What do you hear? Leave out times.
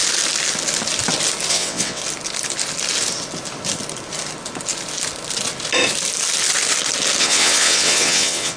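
Clear plastic piping bag crinkling and rustling as chocolate cake batter is scraped into it with a spatula.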